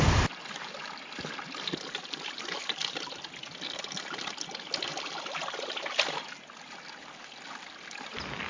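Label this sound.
water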